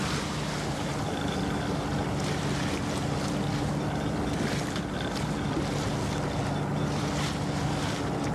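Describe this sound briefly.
Fishing boat's engine running steadily underway, with a dense wash of wind and water noise over it.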